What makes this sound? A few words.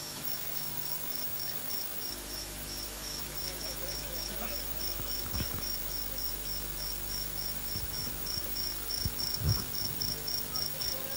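cricket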